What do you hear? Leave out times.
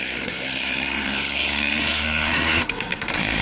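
Romet Ogar 200 moped's small Jawa two-stroke engine running under way, the note getting louder and steadier as the moped rides closer.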